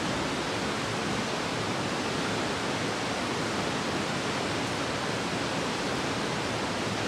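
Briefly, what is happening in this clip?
Steady, even rush of water from the waterfall and stream in Smoo Cave, a sea cave.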